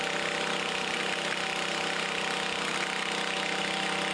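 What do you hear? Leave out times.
Small garden tractor engines running steadily at idle.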